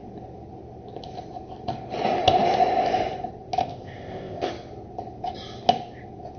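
Small plastic toy pieces handled and clicked together: scattered light clicks, with a longer rustle about one and a half seconds in, over a steady faint background hum.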